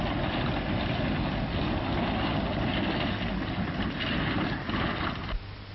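Engine of a vintage open touring car running as the car drives, a dense rattling chug. It cuts off abruptly near the end.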